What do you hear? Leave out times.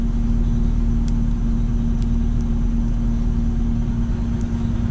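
A steady low hum, with a few faint metallic clicks now and then as a lock pick works the wafers of a brass wafer-lock mortise cylinder held under tension.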